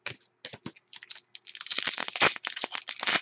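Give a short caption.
Foil trading-card pack wrapper handled and torn open by hand.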